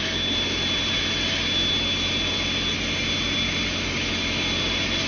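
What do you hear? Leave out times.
Magnetic drill's electric motor spinning up with a rising whine, running steadily while the twist drill bores into a steel block.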